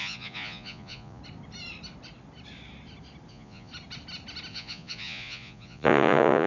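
Birds calling, many short high chirping calls overlapping one another. About six seconds in, a loud rushing noise cuts in abruptly.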